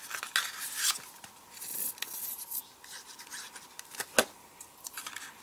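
Paper being handled: die-cut paper flowers and a butterfly slid and pressed onto a card stock card by fingers, with light rustling and rubbing and small clicks. One sharp tap a little before the end.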